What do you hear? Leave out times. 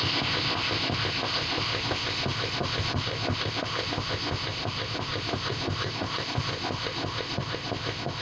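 Whirlpool direct-drive top-load washer running with a loud, rhythmic, pulsing mechanical noise from its drive underneath. The owner suspects the agitating gear in the transmission; the drive block has already been replaced.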